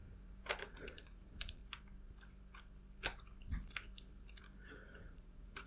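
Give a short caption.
Close-up handling noises of an aluminium bicycle chain guide being worked on with an Allen key: irregular small clicks, taps and short metallic scrapes as the hex bolt is loosened and the guide is pressed into place around the chain.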